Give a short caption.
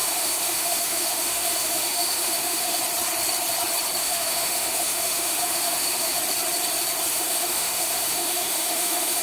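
Horizontal band sawmill cutting lengthwise through a large log: a steady hiss of the band blade in the wood over the machine's running hum.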